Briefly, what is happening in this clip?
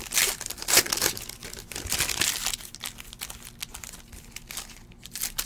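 Foil trading-card pack wrappers of 2015-16 Panini Prizm basketball being torn open and crinkled, in irregular bursts through the whole stretch, with a faint steady low hum underneath.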